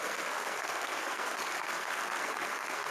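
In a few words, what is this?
audience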